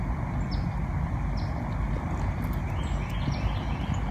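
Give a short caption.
A steady low rumble of wind on the microphone.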